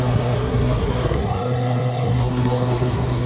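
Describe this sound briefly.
Southeastern Class 395 "Javelin" electric multiple unit pulling away from the platform: a steady low electric hum and rumble.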